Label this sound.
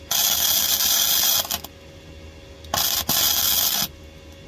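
MIG welder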